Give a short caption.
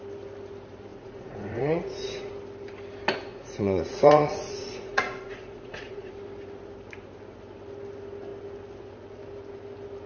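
Serving utensils knocking and scraping against a stainless steel sauté pan and a ceramic bowl as meatballs and tomato sauce are dished out.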